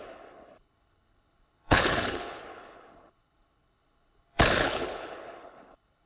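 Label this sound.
rifle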